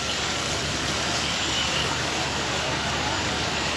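Steady, loud rushing noise of a fire truck running close by at a fire scene, with faint voices of onlookers underneath.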